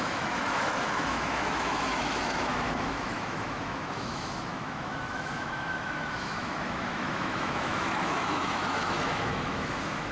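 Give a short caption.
Road traffic.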